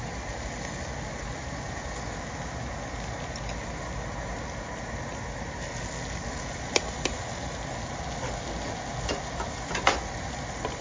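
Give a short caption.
Food sizzling on a barbecue grill, with a steady low rumble under it and a few sharp clicks.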